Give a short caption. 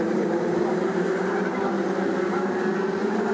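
BriSCA F2 stock cars racing round the oval, their engines giving a loud, steady drone with little change in pitch.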